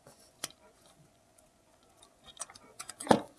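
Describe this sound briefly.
Small scattered clicks and taps of hands handling an opened plastic hair dryer housing and its internal switch and wiring.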